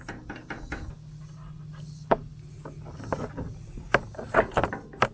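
Light metal clicks and taps as a locking nut is run onto a brush hog's replacement shear bolt and tightened: quick, fairly regular clicking at first, then louder, scattered clicks in the last couple of seconds.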